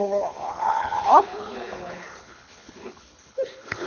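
A dog whining, with a short pitched call at the start and a sharp rising yelp about a second in.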